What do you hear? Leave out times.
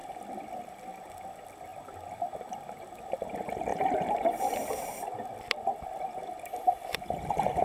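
Scuba regulator breathing heard through an underwater camera housing.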